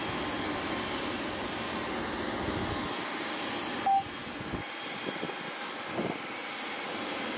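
Airbus A320 jet engines at taxi idle: a steady, even drone. About three and a half seconds in, a short, loud beep cuts through.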